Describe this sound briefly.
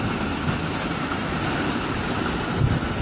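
JR West 223 series 2000 electric multiple unit approaching, its wheels rumbling and clattering irregularly over rail joints and points.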